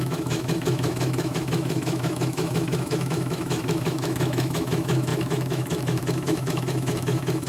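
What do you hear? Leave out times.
Elnoss embroidery machine stitching at speed, a steady rapid clatter of the needle bar.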